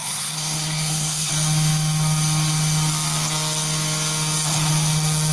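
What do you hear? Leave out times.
CNC2418 desktop router running.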